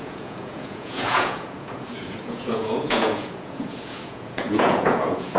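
Wooden bakery trays and boards being shifted and set down while dough pieces are laid out, three short scraping swishes, the last one the loudest, with faint voices in between.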